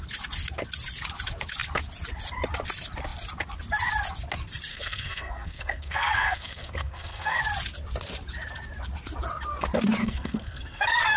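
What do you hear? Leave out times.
A toothbrush scrubbing metal Makita electric planer parts in a basin of dirty cleaning liquid, in quick, repeated wet brushing strokes. Short animal calls sound off and on in the background.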